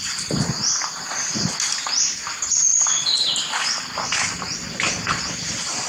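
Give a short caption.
Outdoor ambience of small birds chirping, with repeated short high calls, over a faint insect hum. A few soft rustles or taps are scattered through it.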